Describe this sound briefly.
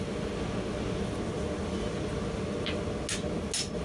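Hand hammer striking a steel top die on hot steel, sharp metal-on-metal clanks as the bolt's end is forged into a Phillips-head screwdriver tip.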